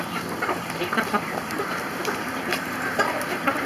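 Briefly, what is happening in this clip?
A flock of backyard chickens clucking as they peck at scattered corn, with a few short clicks mixed in.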